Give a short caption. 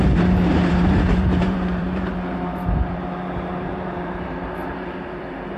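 Train passing along the line.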